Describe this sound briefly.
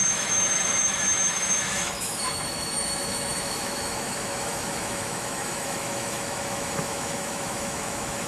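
A standing Southeastern Class 375 Electrostar electric train hums steadily with a high whine.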